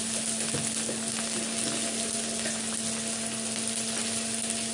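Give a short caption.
Chopped ginger and whole spices frying in hot oil in a kadai.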